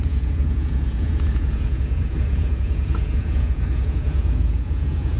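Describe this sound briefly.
A 1993 Camaro's 383 stroker small-block V8 with an LT4 Hot Cam and 1.6 rocker arms idling with a steady deep rumble, heard from the driver's seat inside the cabin.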